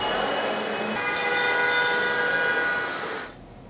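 Background noise with a steady chord of several held tones joining in about a second in, all fading out to near silence shortly before the end.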